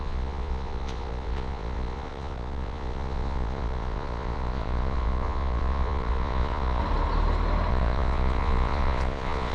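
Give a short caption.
Marcopolo G8 coach running on the road: a steady low engine rumble and road noise.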